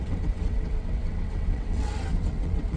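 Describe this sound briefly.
A Hitachi ZW50 compact wheel loader's diesel engine and hydraulics running steadily, heard from inside its cab as it loads logs onto a firewood processor's deck.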